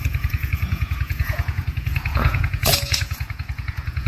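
A single sharp shot from a QS Air Arms MK3 air rifle about two and a half seconds in, with a brief ring after it. Under it runs a low, evenly pulsing throb.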